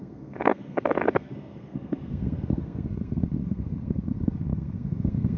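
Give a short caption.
Low rumble with dense crackling from the space shuttle's rocket exhaust during ascent, with its solid rocket boosters and main engines at full thrust.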